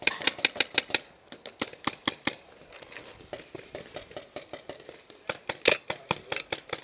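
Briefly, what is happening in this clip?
Paintball markers firing in rapid strings of sharp pops, several bursts with short gaps between them.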